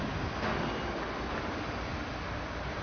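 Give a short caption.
City street traffic.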